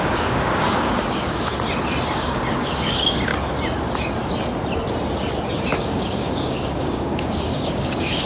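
Steady low outdoor background noise with small birds chirping now and then, and a few faint clicks.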